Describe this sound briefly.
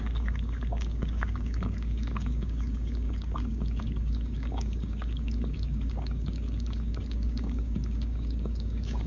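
Cats eating dry kibble from a plastic bowl: scattered small crunching clicks over a steady low hum.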